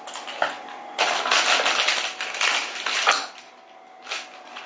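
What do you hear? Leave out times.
Thin plastic wrapping crinkling and rustling in several bursts as makeup brushes are handled and unwrapped, with a few light clicks.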